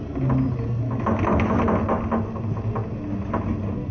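Clatter: a quick run of sharp clicks and knocks lasting about a second, starting a little over a second in, over a steady low hum.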